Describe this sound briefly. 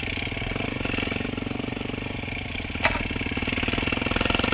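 Quad (ATV) engine running steadily while riding a rough dirt trail through brush, broken by several sharp knocks and clatter.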